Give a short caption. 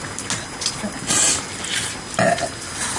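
Eating by hand from metal plates: scattered small clicks and soft scrapes of fingers and food against the plates.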